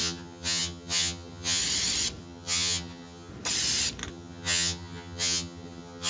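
Aerosol spray can of primer hissing in about nine short bursts, most under half a second and one longer burst about one and a half seconds in, as a first coat of primer is laid down in light passes.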